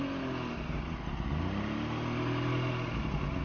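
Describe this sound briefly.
Suzuki 4x4's engine revving up and down, again and again, as it works its way up a steep rutted climb under load.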